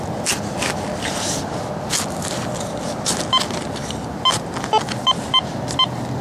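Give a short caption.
Hand digger cutting and prying a plug of turf and soil, with many sharp crackling snaps as grass and roots tear.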